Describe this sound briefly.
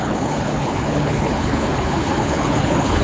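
V/Line VLocity diesel multiple unit pulling out and passing close by.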